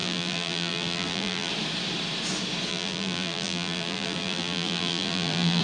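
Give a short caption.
Steady road and engine noise from inside a moving car, heard as the soundtrack of a videotape being played back.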